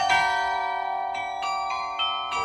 Pl. de la République, Bergues, France - Beffroi de Bergues
Beffroi de Bergues - Département du Nord
Maître carillonneur : Mr Jacques Martel